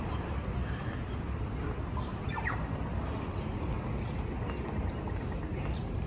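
City street ambience: a steady low hum of traffic and town noise, with a few short bird chirps over it, one a brief falling call about two and a half seconds in.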